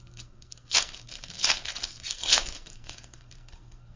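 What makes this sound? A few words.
card pack wrapper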